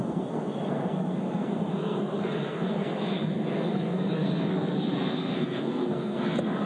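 JETFAN-130 electric ducted fan on a TOPRC Odyssey model jet running in flight overhead: a loud, steady rushing noise with a faint high whine.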